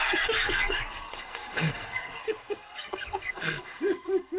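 People laughing: a loud burst of high-pitched laughter, then a run of short chuckles, about three a second, that fades out.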